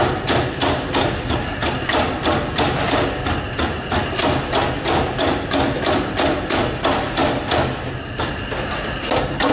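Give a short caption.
Mechanical power presses punching a metal motorcycle seat base.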